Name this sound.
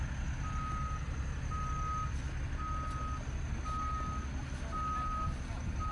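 backup alarm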